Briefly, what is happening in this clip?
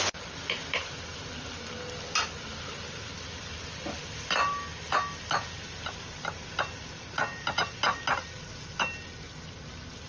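A spatula clicking and scraping against a nonstick wok of ground pork and tofu.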